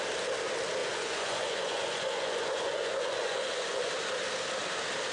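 O-gauge three-rail model freight train running close by, a steady noise of its wheels rolling on the track.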